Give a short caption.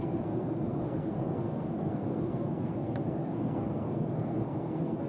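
Steady cabin noise of an Airbus A350-941 in flight: the low, even drone of its Rolls-Royce Trent XWB-84 engines and airflow past the fuselage, heard from a window seat.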